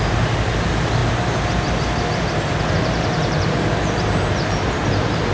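Steady low rumble of city-centre background noise. About a second in, a faint, rapid series of high ticking notes from a small bird, about eight a second, followed by a few short high chirps near the end.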